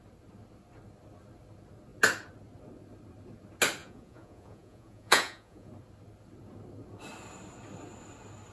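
Three sharp hand claps about a second and a half apart, made as prayer claps while kneeling with palms together. A faint steady hiss follows near the end.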